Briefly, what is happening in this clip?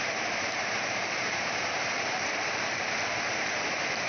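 Heavy rain falling steadily on a paved road and trees, an even, unbroken rush of rain.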